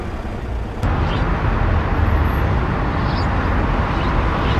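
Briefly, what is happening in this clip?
Volkswagen Cross up! small car driving on a city street.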